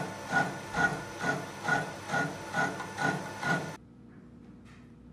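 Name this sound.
milling machine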